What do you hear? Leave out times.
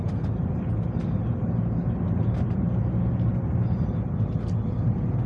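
Car engine and tyre noise heard from inside the cabin while driving, a steady low rumble.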